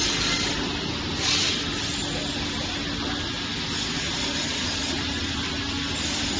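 Automatic cross-cut saw machine running with a steady hum, broken by two short, louder bursts of hiss about half a second and about a second in.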